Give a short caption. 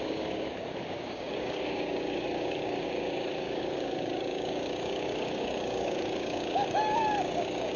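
Go-kart engine running hard, heard from on board the kart.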